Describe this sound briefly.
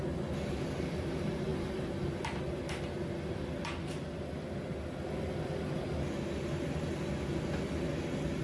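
Steady low roar of a large gas burner firing under a big cooking pot of rice.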